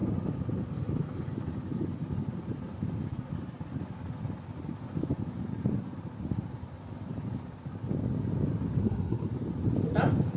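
Low, uneven rumble of moving air on the microphone, with a few faint strokes of a marker writing on a whiteboard.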